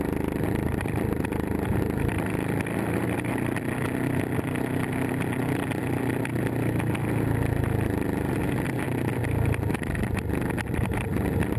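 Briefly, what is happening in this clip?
Motorcycle engine running under way, heard from on board with steady wind noise, its note rising and falling with the throttle through the bends.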